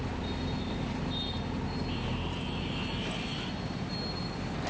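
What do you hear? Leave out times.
JCB 3DX ECO backhoe loader's diesel engine running hard as the backhoe arm pushes against the base of a big tree, its note swelling and easing with the load, with a few knocks along the way.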